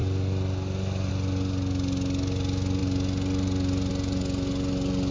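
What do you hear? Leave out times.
Walk-behind gas lawn mower's single-cylinder engine running steadily under way.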